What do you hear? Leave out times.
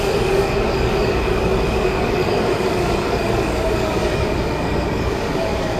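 Washington Metrorail 3000-series train pulling into the station.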